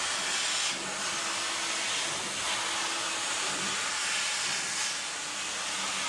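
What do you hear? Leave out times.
CO2 laser cutter cutting fabric: a steady rushing hiss of air, with short humming tones that come and go as the cutting head's motors drive it along the cut lines.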